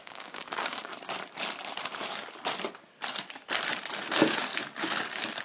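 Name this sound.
plastic bag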